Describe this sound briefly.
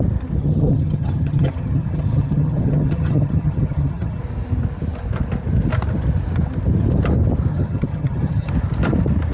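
Wind buffeting the microphone of a moving bicycle, a low, gusting rumble mixed with tyre and road noise, with a few sharp clicks.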